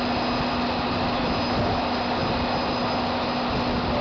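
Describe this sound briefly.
Loud, steady drone of drilling-rig machinery on the rig floor: a constant hum-tone over an even roar that does not change.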